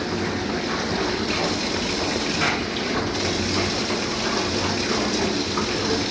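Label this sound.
water tap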